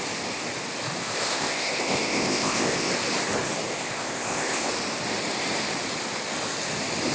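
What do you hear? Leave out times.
Sea surf washing on a rocky shore, a steady hiss of water that swells and eases gently, with wind blowing across the microphone.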